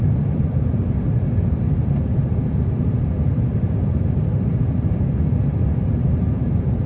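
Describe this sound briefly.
Steady engine and airflow noise inside an airliner cabin in flight: an even, low-pitched roar with faint steady whining tones above it.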